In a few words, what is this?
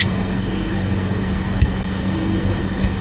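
computer mouse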